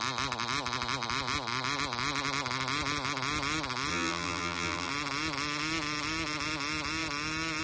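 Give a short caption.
Yin Yan 2.47 cc model diesel engine running at full speed with its propeller, a high buzzing note.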